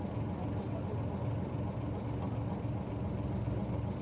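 Diesel city route bus running along the road, a steady low engine drone with road noise.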